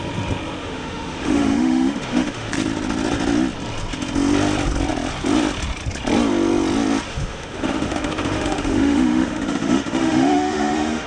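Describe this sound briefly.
KTM 250 XC two-stroke dirt bike engine revving up and down over and over.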